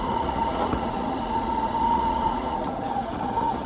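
Motorcycle riding at a steady pace: even engine and road noise with a thin steady tone running through it.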